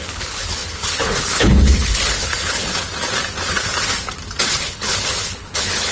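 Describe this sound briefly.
Aluminium foil crinkling and crackling as it is folded and wrapped around hair.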